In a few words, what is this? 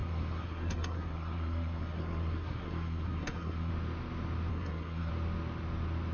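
machine hum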